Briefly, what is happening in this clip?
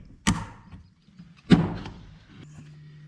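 Irregular clicks, knocks and metallic clanks of hand tools and steering parts as a rack and pinion is handled.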